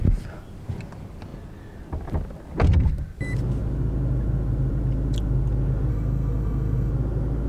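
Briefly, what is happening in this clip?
Toyota Tacoma pickup engine idling, heard inside the cab as a steady low hum.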